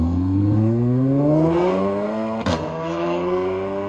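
Tuned hybrid-turbo VW Golf R MK7's turbocharged 2.0-litre four-cylinder accelerating hard away, its note rising steadily through a gear. About two-thirds of the way in comes a sharp crack as it upshifts and the pitch drops, then it climbs again.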